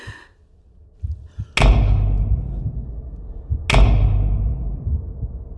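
Cinematic sound-design hits: a short whoosh, then two loud, deep booming impacts about two seconds apart, each dying away in a long echoing tail, over faint low pulses.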